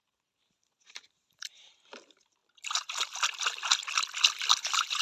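A hand splashing and swishing a small plastic toy animal about in a plastic tub of water, rapid splashes starting about three seconds in, after a few faint small taps.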